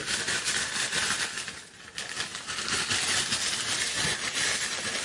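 A clear plastic zip-top bag full of paper slips being shaken and rummaged by hand: a continuous crinkling rustle that drops away briefly a little past halfway, then picks up again.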